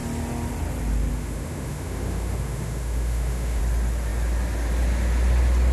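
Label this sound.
rumble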